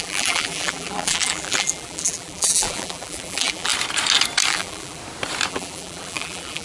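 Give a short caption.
Keys on an IBM PC Convertible 5140 keyboard with ALPS switches being pressed.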